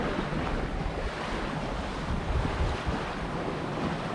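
Steady wind noise on the microphone over water rushing along the hull of a small yacht under sail.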